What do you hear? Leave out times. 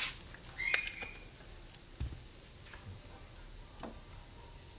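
A spoon stirring and scraping a minced garlic and pepper mixture in a metal wok, with irregular clicks and taps of the spoon against the pan over a steady faint hiss.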